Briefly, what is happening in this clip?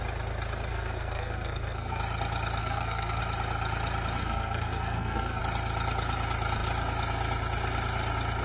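Swaraj 744 FE tractor's three-cylinder diesel engine running steadily at slow field speed while pulling a sugarcane planter.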